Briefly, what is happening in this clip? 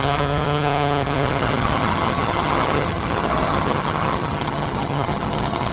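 Onboard sound of a 125cc two-stroke kart engine at racing speed.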